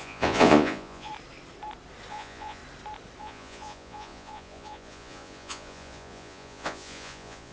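Mobile phone keypad beeping as a number is dialled: about ten short, same-pitched beeps in quick, uneven succession. A dull thud comes just before the beeps, and a click near the end.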